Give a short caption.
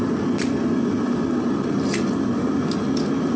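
Propane burner of a Devil Forge melting furnace running with a steady roar while melting copper, with a few faint clicks scattered through it.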